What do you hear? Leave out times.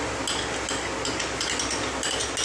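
A metal spoon clinking and scraping against a small steel bowl as cream is scooped out and tapped off into the pan.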